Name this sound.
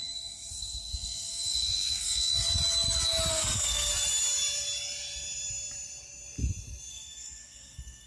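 RC jet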